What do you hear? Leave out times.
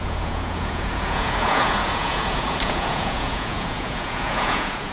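Steady engine and tyre noise inside a car driving on a wet road.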